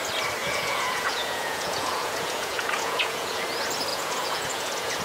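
Outdoor rural ambience: scattered short bird chirps and calls over a steady hiss, with a short click about three seconds in.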